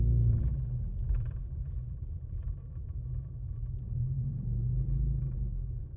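Low, steady rumble of a car driving slowly on a wet street, heard from inside the cabin, with a faint engine hum rising above it now and then.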